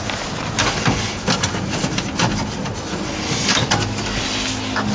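Screwdriver working screws out of a truck's plastic dashboard bezel: a scattering of small, sharp clicks and scrapes at irregular intervals.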